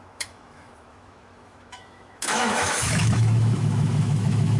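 The engine in a 1931 Ford hot rod chassis starts about two and a half seconds in: a brief crank, then it catches and runs steadily. A couple of light clicks come before it.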